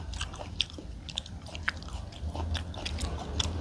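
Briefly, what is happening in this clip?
Close-up chewing and mouth sounds of a person eating biryani rice: soft chewing with many small clicks and smacks, over a steady low hum.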